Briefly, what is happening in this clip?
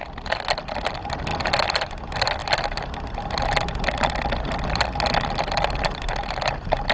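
Jeep Wrangler driving on a rough dirt trail: a steady run of engine and tyre noise with many short knocks and rattles throughout.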